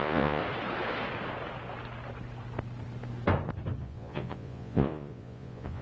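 Fight noises on an early sound-film soundtrack: a sudden loud crash right at the start that dies away over about two seconds, then scattered sharp knocks and thuds as men grapple, growing into a quick run of knocks near the end. A steady low soundtrack hum runs underneath.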